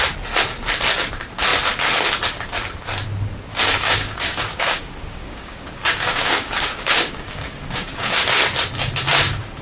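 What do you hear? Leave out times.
A 5x5 speedcube being turned fast by hand: faint, rapid clicking of the plastic layers, in quick bursts with short pauses between.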